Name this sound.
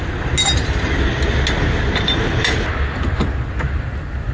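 impact wrench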